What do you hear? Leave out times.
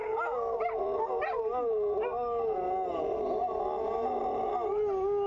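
Several dogs howling together, their overlapping howls held at different pitches and wavering against one another.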